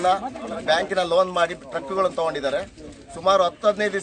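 A man's voice speaking continuously: speech only.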